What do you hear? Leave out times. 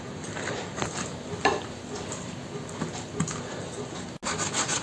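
A spoon scraping faintly as it spreads mayonnaise over a thin flatbread, with a few light taps.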